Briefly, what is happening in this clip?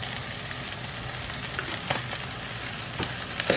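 Jambalaya rice sizzling in a large frying pan.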